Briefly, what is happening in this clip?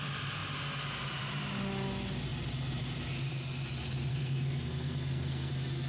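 Supercharged LY6 6.0 L V8 with an LSA roots blower, in a Chevy Colorado on a chassis dyno, running on 87-octane fuel. It holds a steady speed.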